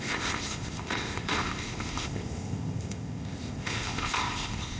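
Folded sheets of paper rustling as they are handled and pressed together, with a few short, sharp crackles, the loudest near the end.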